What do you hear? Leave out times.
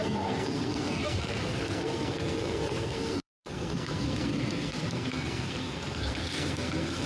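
Forest ambience.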